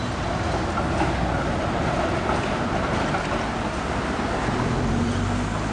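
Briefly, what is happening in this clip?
Busy city street traffic, with vehicles driving past one after another so that the noise swells and eases several times.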